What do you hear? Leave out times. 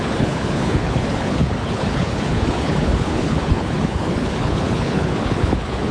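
Atlantic surf breaking and washing up a sandy beach in a steady wash, with wind buffeting the microphone.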